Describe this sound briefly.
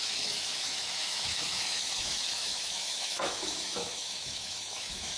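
Batter-coated cauliflower florets deep-frying in hot oil in an electric deep fat fryer: a steady sizzling hiss.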